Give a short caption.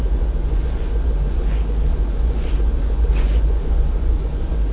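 Chickens clucking, a scatter of short calls, for about the first two-thirds.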